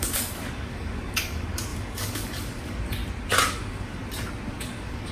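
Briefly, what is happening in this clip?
Close-up eating sounds from a shrimp picked apart by hand: sucking and chewing.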